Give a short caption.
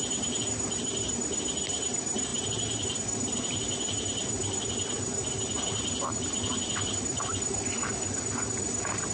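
Night insects calling steadily in a high continuous trill.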